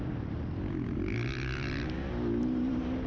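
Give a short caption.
Dirt bike engine heard on board.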